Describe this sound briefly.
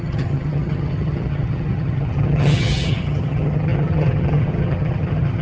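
Inside a single-deck bus.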